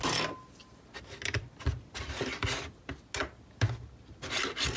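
LEGO bricks being pressed onto studs and handled: a string of short plastic clicks and clatters, the loudest just after the start.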